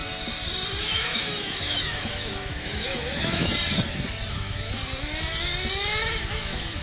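Kyosho Phantom 4WD radio-controlled car driving laps: its motor whine rises and falls in pitch as it speeds up and slows, with a swell of hiss about halfway through.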